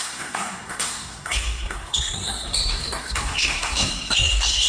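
Table tennis ball clicking against bats and the table in a rally, a series of sharp clicks with short high squeaks mixed in.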